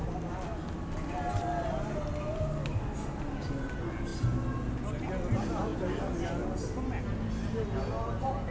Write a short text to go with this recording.
equipment used: M-Audio MicroTrack II, Mid-Autumn Festival